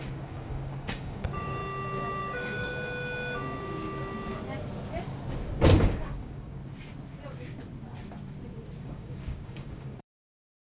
Soundscapes > Urban
I recorded this while visiting Berlin in 2022 on a Zoom field recorder.